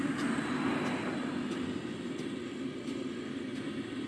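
Steady low roar from a street cart's oil deep fryer and the burner under it, with the hot oil hissing more strongly around half a second in.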